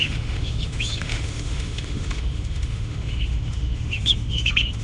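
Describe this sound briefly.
A flock of domestic ducklings peeping: runs of short, high cheeps that come again and again, over a steady low rumble.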